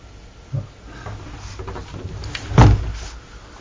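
A single dull thump about three seconds in, with a smaller knock about a second in, over a low steady hum.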